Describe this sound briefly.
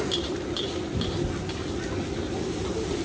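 Noodles stir-fried in a wok over a gas burner: a steady rushing hiss and sizzle.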